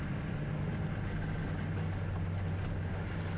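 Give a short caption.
Yamaha snowmobile engine running steadily under way at an even cruising speed, a constant low drone over a steady hiss.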